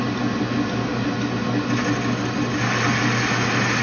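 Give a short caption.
Metal lathe running steadily with a low hum as it spins a rifle barrel.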